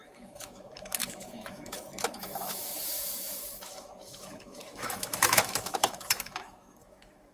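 Small tools and parts handled at a workbench: a run of sharp clicks and scrapes, a short hiss about two and a half seconds in, and a louder clatter of clicks and scrapes around five to six seconds in.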